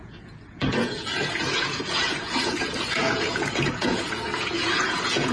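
Milk being stirred with a steel ladle in a large steel pot: liquid swishing, with a few clinks of the ladle against the pot, the sharpest about three seconds in.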